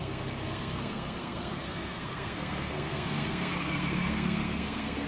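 Steady low hum of a motor vehicle engine in the background, swelling about three and a half seconds in. An insect's quick high chirps come in short runs about half a second in and again at the end.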